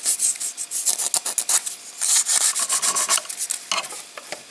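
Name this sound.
sandpaper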